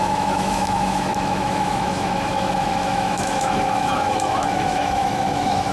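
Interior of a Kawasaki-CSR Sifang C151A electric train car in motion: a steady rumble of the car with the high whine of its IGBT-VVVF traction drive, the whine slowly falling in pitch as the train slows.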